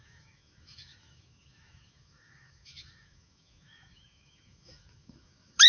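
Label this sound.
parrot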